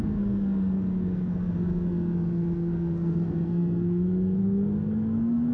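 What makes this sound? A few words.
car engine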